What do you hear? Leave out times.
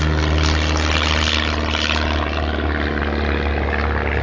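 Light single-engine propeller airplane flying past, its engine and propeller running steadily.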